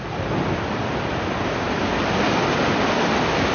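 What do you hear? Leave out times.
Sea surf washing onto a sandy beach.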